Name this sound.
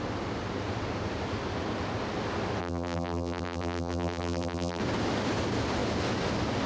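ambient noise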